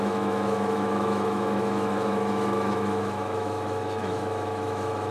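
Small metal lathe running steadily while a twist drill feeds into a spinning stainless steel workpiece, a constant hum of several held tones. One lower tone drops out about three and a half seconds in.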